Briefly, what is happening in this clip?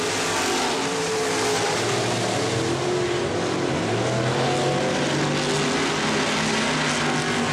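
Dirt late model race cars running on a clay oval, their V8 engines loud and steady, rising and falling in pitch again and again as the drivers get on and off the throttle.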